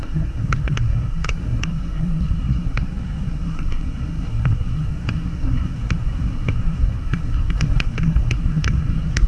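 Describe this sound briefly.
Four-wheel-drive vehicle's engine and drivetrain running at low speed on a rough dirt track, a steady low rumble, with scattered sharp clicks and knocks as it jolts over the ruts.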